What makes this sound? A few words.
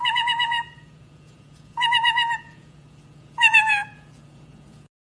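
parrot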